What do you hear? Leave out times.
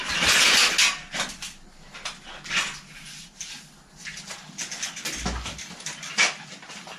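Bicycle rear wheel with a Torpedo three-speed hub spinning on a repair stand as the pedals are cranked, hub and chain whirring and ticking while the newly fitted shift cable is tested through the gears.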